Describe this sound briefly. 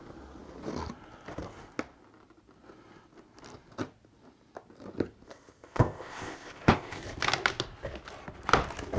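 Box cutter slicing along the packing tape on a cardboard box.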